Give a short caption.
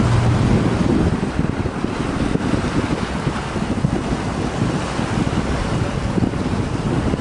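Wind buffeting the microphone over waves washing along the shore, with a low steady hum from a passing boat's engine.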